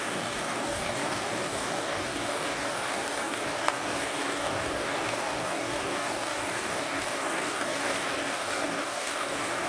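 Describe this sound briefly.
Steady rush of stream water spilling over a low concrete weir and trickling among rocks, with a couple of faint clicks.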